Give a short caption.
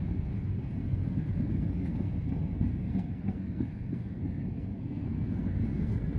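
Freight train of covered hopper cars rolling past at close range: the steady running noise of steel wheels on the rails, even in level throughout.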